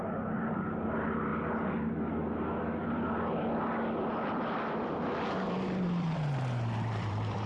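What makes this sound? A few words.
propeller aircraft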